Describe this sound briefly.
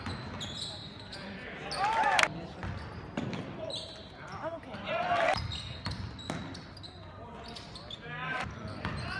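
Live basketball game sound heard from the stands in a gym: a basketball bouncing on the hardwood court amid players' and spectators' voices and shouts.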